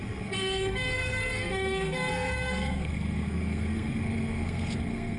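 Fire engine's two-tone siren, alternating low and high notes twice, then stopping about three seconds in; the engine's steady hum carries on underneath.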